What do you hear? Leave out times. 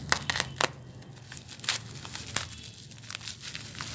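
Plastic bubble wrap crinkling and crackling as it is handled and unwrapped by hand.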